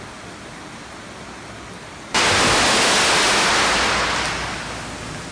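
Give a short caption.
Steady rain falling in a thunderstorm.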